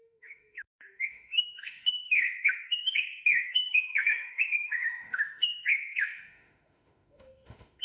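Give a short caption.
Yellow-vented bulbul (trucukan) singing.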